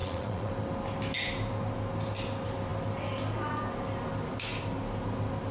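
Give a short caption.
A steady low electrical hum with a scatter of sharp clicks.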